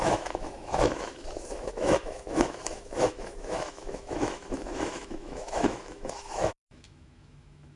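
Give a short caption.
Hard crushed ice crunching between the teeth close to the microphone, a rapid run of crisp crunches.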